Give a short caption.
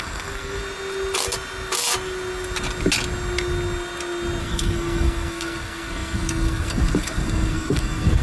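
Steel horseshoes being shifted and knocked about on a steel welding table.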